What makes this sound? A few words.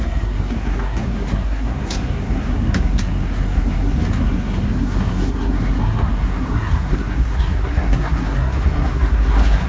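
truck engine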